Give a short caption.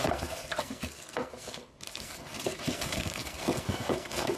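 Cardboard packaging being opened, with a few light knocks and scrapes as the lid comes off.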